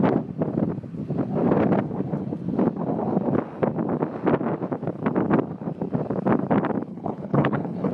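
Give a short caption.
Strong gusty wind buffeting the microphone in uneven rushes.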